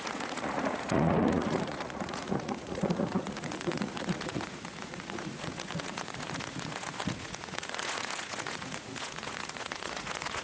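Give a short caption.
Rain falling steadily, a dense pattering of drops.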